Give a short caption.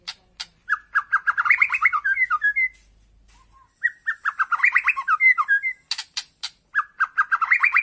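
White-rumped shama calling.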